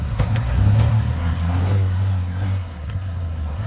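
Side-by-side UTV's engine running as it drives along, a steady low drone with a higher engine note coming in briefly about two seconds in.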